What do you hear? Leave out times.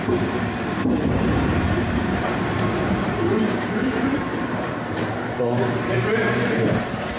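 Small electric utility vehicle rolling along a concrete tunnel floor: a steady rumble with a few knocks, echoing in the tunnel.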